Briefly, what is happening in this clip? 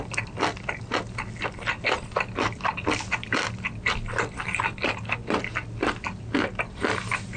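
Close-miked chewing of a mouthful of spicy braised chicken with kimchi.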